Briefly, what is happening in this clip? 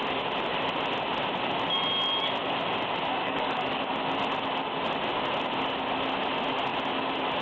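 Mineral water bottling line running: plastic bottles jostling and clattering along conveyors amid steady machine noise, with a faint steady hum underneath.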